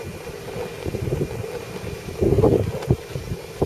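Low rumble of wind on the microphone mixed with the burning of the pellet-fuelled woodgas stove's flames. It swells briefly about two and a half seconds in, over a faint steady hum.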